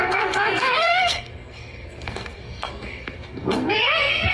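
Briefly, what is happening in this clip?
Tabby cat giving two long, drawn-out meows.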